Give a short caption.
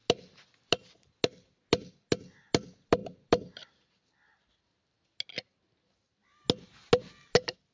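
Hammer blows on a steel rod driven through a John Deere tractor's front wheel hub to knock out the old bearing. A few scattered knocks come first.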